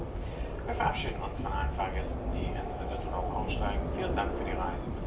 Aussteigen in der verbotenen Stadt? NIEMALS!!! / Leave the train in the Forbidden City? NEVER!!!
Durchsage, DB, Köln-Hamburg, Announcement, DB, Cologne-Hamburg